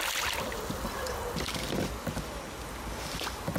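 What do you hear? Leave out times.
Water splashing in three short bursts around a kayak while a hooked chub is played, over a low steady rumble.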